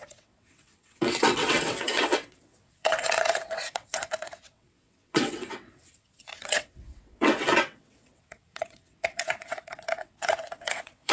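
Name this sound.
peanut brittle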